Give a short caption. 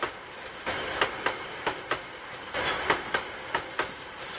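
Loaded coal hopper cars of a freight train rolling past close by, their wheels clattering over the rail joints in a clickety-clack.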